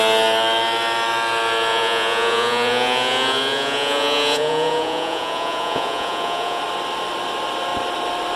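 Harbor Freight benchtop thickness planer planing an oak board: the motor whines at a lowered pitch under the load of the cut, with harsh cutting noise. About halfway through, the cut ends abruptly and the motor speeds back up to a higher, steady whine, running free with no wood in it.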